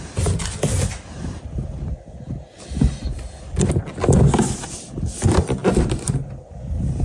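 Cardboard packaging being handled: irregular rubbing, scraping and rustling of a toy's printed box and its cardboard shipping carton, with a louder bump about four seconds in.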